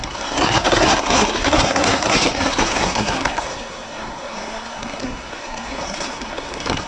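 Fast-flowing river rushing steadily, with a louder crackling rustle from about a half to two and a half seconds in.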